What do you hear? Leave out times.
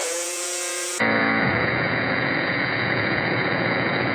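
A 60,000 PSI waterjet stream hissing against a spinning Razor scooter light-up wheel.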